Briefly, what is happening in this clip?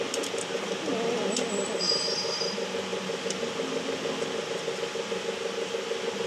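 A steady workshop machine hum with a fast, even pulse.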